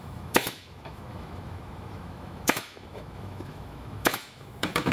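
Pneumatic air staple gun firing staples through a vinyl seat cover into a dirt bike seat base: single sharp shots a second or two apart, then several in quicker succession near the end.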